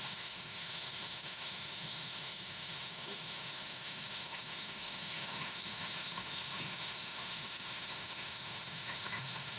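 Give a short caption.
Ikan kerisi (threadfin bream) deep-frying in hot oil in a metal wok over high heat for a crisp finish: a steady sizzle, broken by a few sharp pops and clinks as the slotted metal ladle turns the fish.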